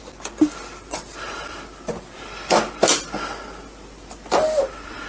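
Handling a roll of paper labels inside a Bixolon XD3-40 thermal label printer: faint rustles and light ticks, then two sharp plastic clicks about two and a half seconds in as the printer's lid is shut.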